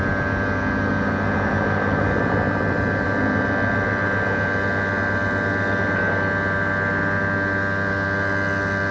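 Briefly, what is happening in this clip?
Firefighting helicopter flying overhead: a steady high whine over a fast, even rotor beat.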